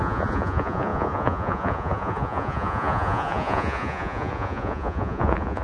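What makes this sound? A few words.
wind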